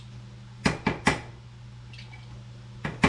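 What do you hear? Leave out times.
An opened tin can of condensed tomato soup rapped while held upside down over a small metal saucepan, to shake out the thick soup.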